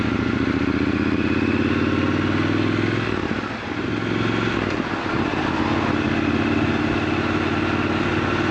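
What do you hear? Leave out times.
Triumph Scrambler 1200 XC's 1200 cc parallel-twin engine running while ridden, recorded from the rider's seat.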